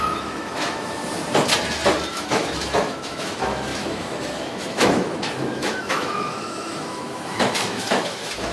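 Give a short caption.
Automated tandem line of eccentric stamping presses running.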